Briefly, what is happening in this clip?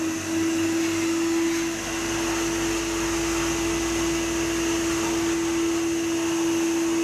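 Wet-and-dry canister vacuum cleaner switched on, its motor whine rising quickly to a steady pitch over a loud rush of air.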